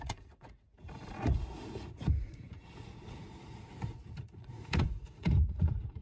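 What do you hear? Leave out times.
A BMW C33 cassette head unit's metal case being slid out of the dashboard opening: a few clicks.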